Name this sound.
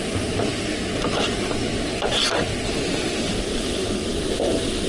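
frying meat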